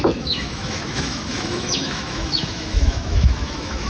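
A bird giving short, high chirps that slide downward, repeated every half second or so, over outdoor background noise. A few low bumps are heard about three seconds in.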